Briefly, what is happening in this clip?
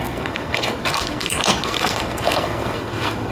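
Snow crab legs being cracked and snapped apart by hand: scattered sharp shell cracks and crackles.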